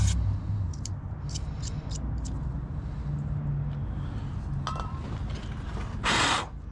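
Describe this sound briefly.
Aerosol electrical contact cleaner sprayed onto a fog light wiring connector to clean it. It comes in six short hissing bursts.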